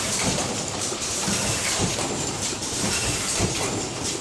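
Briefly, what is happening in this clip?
End-load cartoner running on a bottle packaging line: a loud, steady hissing clatter of mechanical and pneumatic motion, with a loose repeating pulse.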